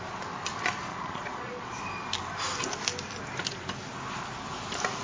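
Hands handling and turning over a graphics card: a scatter of small clicks and taps from fingers on the card, thickest around the middle.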